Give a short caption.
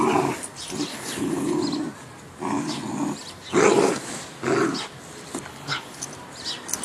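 Two dogs play-fighting, growling in a string of short, rough growls over and over.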